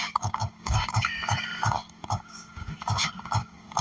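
Fingers tapping out a search on a smartphone's on-screen keyboard: a quick, irregular run of faint taps, several a second.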